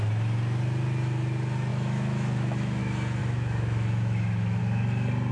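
Engine of a Toyota-based rock crawler running steadily at low revs as it crawls over boulders, with a slight rise in revs near the end.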